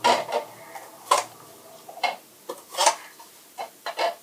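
Light taps of disposable plastic cups being set down one at a time on a desk and on top of each other as a pyramid is stacked, roughly one tap a second, coming closer together near the end.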